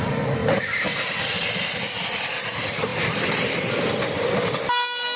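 Diesel locomotive running up to a car on a level crossing and, about half a second in, striking it: a sudden crash that gives way to a steady rushing, scraping noise with scattered knocks as the car is shoved along. Near the end a locomotive horn sounds one steady note.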